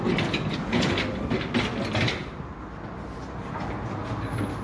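Metal bakery rack trolley loaded with bread rattling and clanking as it is handled, in a quick run of strokes over the first couple of seconds. After that comes a quieter, steady background noise.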